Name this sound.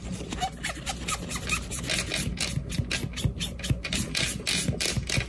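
sponge applicator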